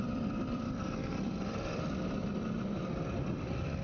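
80cc two-stroke bicycle engine kit running under way, loud through its silencer, its note wavering up and down a little with the throttle.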